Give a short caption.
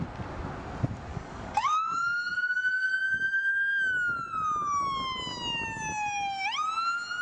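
Fire vehicle sirens wailing.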